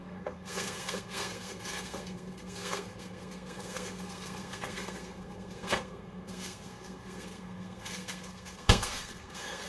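Kitchen clatter: scattered clicks and short rattles of things being handled, over a steady low hum. The hum stops with a loud knock about nine seconds in, and a second loud knock comes near the end.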